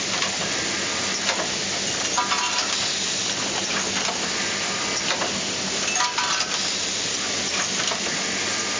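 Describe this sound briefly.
Semi-automatic hinge assembly machine running.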